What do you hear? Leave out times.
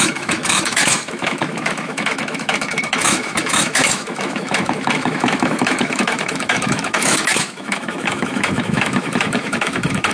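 A 2 1/2 hp Empire hopper-cooled single-cylinder hit-and-miss engine running.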